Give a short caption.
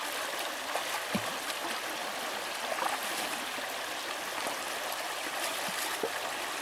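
Shallow river running over stones, with scattered short knocks and splashes as river stones are lifted and set down in the water by hand.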